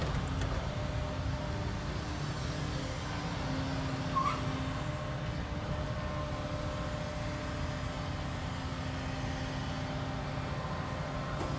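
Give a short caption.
Hydraulic excavators at work: the diesel engines of a Cat 335 and a Volvo excavator run steadily under load.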